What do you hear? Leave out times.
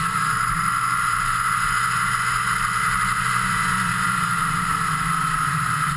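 A road vehicle's engine running at speed, its pitch drifting up and down as it speeds up and eases off, with a few brief sharp dips in pitch.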